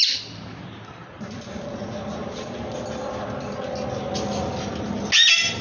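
Indian ringneck parakeet squawking twice: a short high call at the start that slides down in pitch, and another high call about five seconds later. A steady low hum sits under the gap between them.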